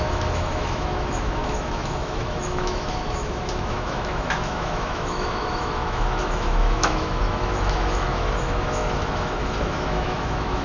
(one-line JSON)
{"title": "Berlin Bürknerstr., backyard window - autumn morning, workers, distant church bells, light rain", "date": "2014-11-19 10:00:00", "description": "an autumn morning, workers, distant church bells, light rain, nothing special happens\n(Sony PCM D50)", "latitude": "52.49", "longitude": "13.42", "altitude": "45", "timezone": "Europe/Berlin"}